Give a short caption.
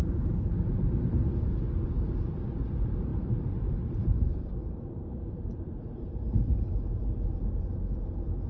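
Car driving on an expressway, heard from inside: a steady low rumble of tyres and engine.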